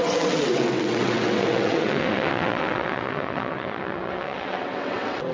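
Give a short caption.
Group C sports-prototype race car engines running past at speed.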